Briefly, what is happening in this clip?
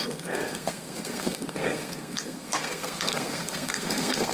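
Footsteps and crunching forest-floor brush, with a few sharp twig snaps, as a person scrambles down a steep slope with an electric dirt bike whose motor is switched off.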